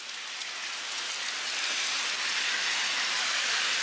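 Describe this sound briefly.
Steady rain falling on pavement and grass, with a few scattered drip ticks.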